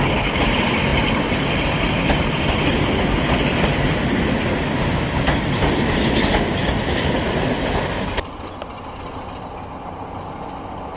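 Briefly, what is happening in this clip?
Diesel locomotives hauling passenger trains past at close range: a loud rumble of engine and wheels with brief high-pitched wheel squeals.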